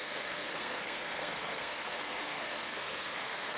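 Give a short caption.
Billet continuous casting machine running: a steady, loud hissing roar with a constant high whistle over it.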